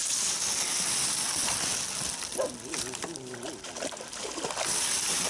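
Shallow pond water splashing and sloshing underfoot as a person wades through a muddy margin, over a steady high hiss.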